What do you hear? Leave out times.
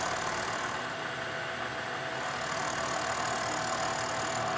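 Milling machine running with an end mill cutting into a laminated wood banjo neck heel: a steady whine from the machine under a rough, hissing cutting noise.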